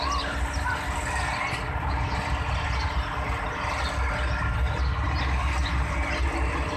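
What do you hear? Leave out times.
Distant low rumble of an approaching Pakistan Railways AGE-30 diesel-electric locomotive hauling a passenger train, heard under steady outdoor background noise.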